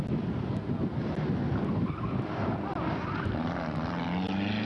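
Lancia Delta Integrale rally car at speed through a corner, its engine note climbing steadily over the last second and a half as it accelerates away.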